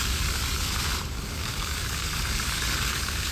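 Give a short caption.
Fountain water spraying and splashing down, a steady hiss.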